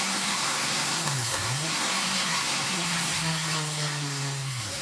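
Honda CB650F's inline-four engine running on a dyno through a Mivv Double Gun twin-tube slip-on silencer. The revs drop and climb back quickly twice, hold steady high for a few seconds, then fall away and fade near the end.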